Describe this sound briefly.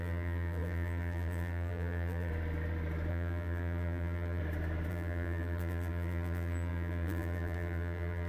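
Massey Ferguson 6280 tractor's six-cylinder diesel engine running steadily under the load of pulling a plow, heard from inside the cab. It dips slightly early on.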